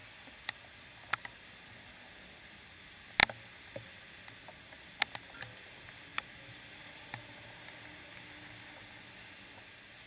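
Raindrops tapping irregularly on a handlebar-mounted GoPro Hero 2's waterproof housing, about ten sharp ticks, over a faint muffled hiss of traffic on the wet street.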